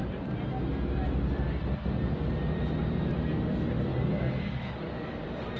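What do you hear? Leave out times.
Volvo B10M bus's underfloor six-cylinder diesel engine running loudly while under way.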